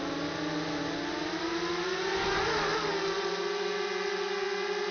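Motors and propellers of a 250 mm Y6 mini hexacopter whining, heard from on board the craft. The pitch sags at first, wavers briefly in the middle as the throttle changes, then holds steady.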